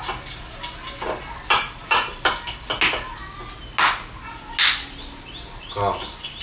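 A string of sharp slaps and taps, about six of them, as small frogs are handled out of a mesh net bag over plastic basins; the loudest comes about four seconds in.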